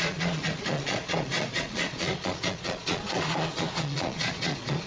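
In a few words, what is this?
file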